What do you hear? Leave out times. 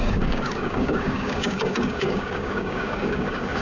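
Scale RC crawler (Element RC Enduro Trailrunner) driving over the trail, heard from a camera mounted on the truck: its electric motor and gears whine, the pitch wavering with the throttle, with several knocks as the chassis and tyres hit rocks.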